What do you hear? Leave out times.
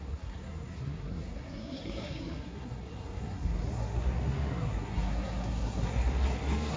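Road traffic on a wet city avenue: cars driving past close by on wet asphalt.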